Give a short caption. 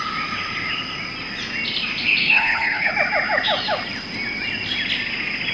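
A chorus of several small songbirds chirping and trilling over a steady high whine.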